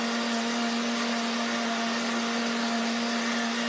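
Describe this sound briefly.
Countertop blender running steadily, blending a berry smoothie, with a constant motor hum over the whir of the jug.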